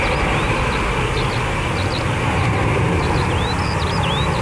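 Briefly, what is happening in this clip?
Jet engine noise from a Bombardier CRJ regional jet's two rear-mounted turbofans as it climbs away after takeoff, loud and slowly easing off.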